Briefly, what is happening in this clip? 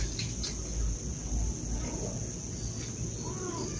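Steady high-pitched drone of insects.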